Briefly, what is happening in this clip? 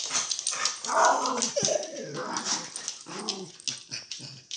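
Hungry Pomeranian grumbling at her owner in a series of short growly moans and whines, about four separate vocal sounds.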